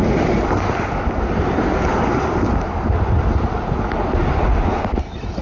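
Rushing water and wind noise as an inflatable raft tube slides down a water slide, with a heavy low rumble and a few small knocks.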